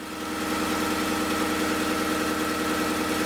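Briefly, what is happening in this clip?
Multi-needle embroidery machine running a satin stitch around an applique: a loud, steady mechanical running sound.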